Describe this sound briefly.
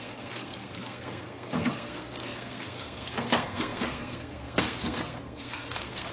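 Aluminium foil crinkling and rustling as it is peeled back from around a large smoked beef brisket.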